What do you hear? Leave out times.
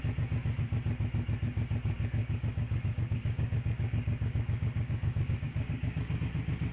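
Suzuki M109R's 1783 cc V-twin idling steadily through a de-baffled exhaust, a loud, even stream of exhaust pulses, recorded close on a mobile phone.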